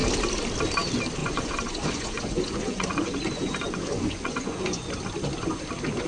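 Water sloshing and lapping, a steady low wash dotted with small splashes.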